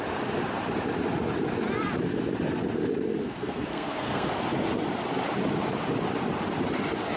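Wind buffeting an uncovered microphone, a rough, gusty rumble, over the wash of small waves breaking on the shore.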